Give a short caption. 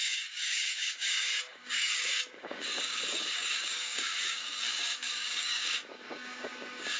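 Bench grinder's abrasive wheel grinding the edge of a round steel plate: a harsh hiss over the grinder's steady hum. The hiss breaks off several times as the piece is eased off the wheel and turned.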